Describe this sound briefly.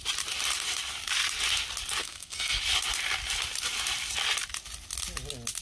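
Coarse rock salt on salt-crusted tilapia crackling and popping over a charcoal grill as it meets the heat: a dense run of many small sharp pops.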